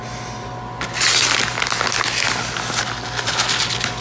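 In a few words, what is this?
plastic bag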